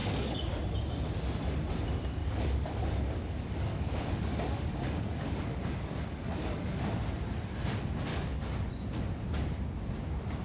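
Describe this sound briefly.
R42 New York City subway train pulling out of an elevated station.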